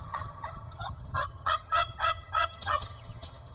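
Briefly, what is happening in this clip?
Wild turkeys calling.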